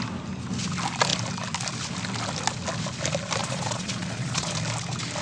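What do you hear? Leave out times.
Dry gritty cement crumbs pouring and crumbling into a basin of water, with water sloshing as hands work the wet grit.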